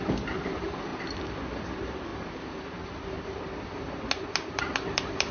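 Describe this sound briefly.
Roasted multani mitti (fuller's earth) slabs clicking as they are handled.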